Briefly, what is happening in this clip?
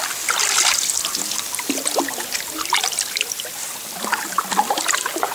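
Kayak paddle strokes: the blades dipping and splashing.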